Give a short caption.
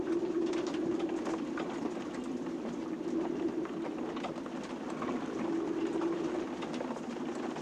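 Storm sounds inside a sailboat's cabin: a steady low moaning drone that swells and fades.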